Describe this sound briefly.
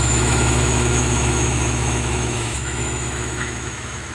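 Crawler bulldozer's diesel engine and drivetrain running under load.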